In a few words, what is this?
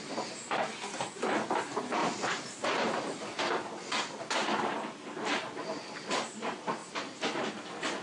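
handling noise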